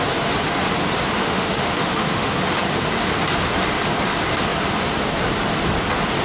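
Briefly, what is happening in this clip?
Steady rain falling: an even hiss without breaks, with a few sharper ticks now and then.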